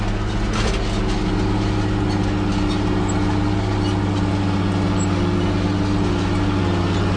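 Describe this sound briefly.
International Harvester 2+2 articulated tractor's diesel engine running steadily under load as it pulls a chisel plow through the soil, heard from inside the cab.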